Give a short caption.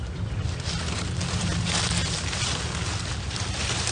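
Leafy branches rustling and crackling in irregular bursts as someone pushes through or handles the shrubs.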